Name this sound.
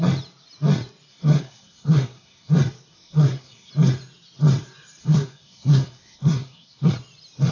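lion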